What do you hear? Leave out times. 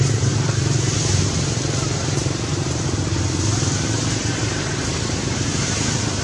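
A motor engine running steadily, a low even hum.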